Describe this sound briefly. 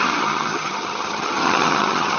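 Small, calm sea waves washing onto a sandy beach.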